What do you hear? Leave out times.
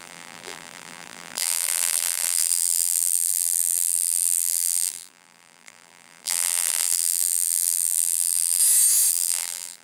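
Work Sharp Knife and Tool Sharpener, an electric belt sharpener with its coarse green abrasive belt, grinding the edge of an axe.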